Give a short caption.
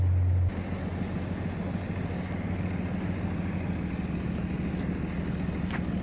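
Turbo Cummins diesel engine of a Dodge Ram 3500 running steadily as the loaded truck crawls slowly over a rocky track, growing gradually louder as it approaches.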